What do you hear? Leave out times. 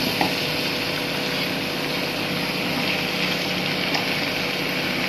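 Crushed garlic and ginger sizzling gently in hot oil in a frying pan, a steady hiss while they brown, with a faint steady hum beneath it.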